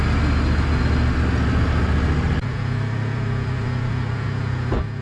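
Wood-Mizer LT15 bandsaw mill's engine running steadily, then dropping abruptly to a lower, quieter idle about two and a half seconds in as the cut ends. A single short knock about four and a half seconds in.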